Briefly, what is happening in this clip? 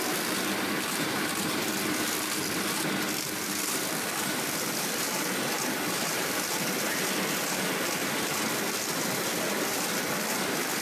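Bottle labeling machine on a PET water bottling line running: a steady mechanical clatter over hiss.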